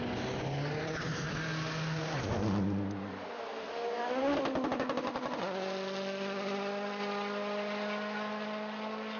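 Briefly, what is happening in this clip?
A string of turbocharged rally cars at full throttle on gravel stages, one after another: engines held at high revs, changing gear, and several cars sweeping past close by with a rise and fall in pitch.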